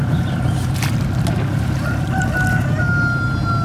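A rooster crowing once, its call starting about halfway through and ending in a long held, slightly falling note, over a steady low rumble. A single sharp knock about a second in.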